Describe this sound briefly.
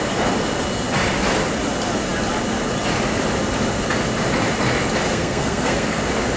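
Subway train running through a tunnel, heard from inside the car.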